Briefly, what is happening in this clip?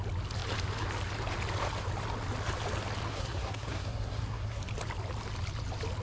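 Sea water washing and lapping in slow surges, over a steady low hum.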